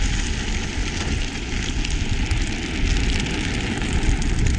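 Loud, steady rushing noise of a drift trike in motion: the hard plastic-sleeved rear wheels rolling and sliding over rough asphalt, mixed with wind rushing past the camera microphone.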